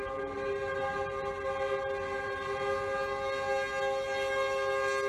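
Union Pacific diesel locomotive's air horn blown in one long continuous blast, a chord of several notes, as the freight train approaches and passes close by, over the low rumble of the train.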